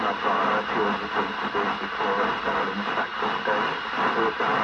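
A distant station's voice coming through a CB radio's speaker on FM, thin and muffled over a steady hiss, with words too garbled to make out: long-distance skip reception on UK CB channel 22.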